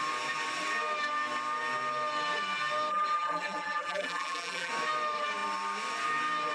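A router spindle on a homebuilt CNC machine runs steadily with a high whine while it cuts a board. Under it, lower tones rise and fall in pitch.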